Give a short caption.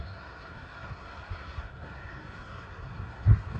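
Radio-controlled model bulldozer's electric motors whining, the pitch rising and falling as it drives, with its steel tracks crunching over loose gravel. Two sharp knocks.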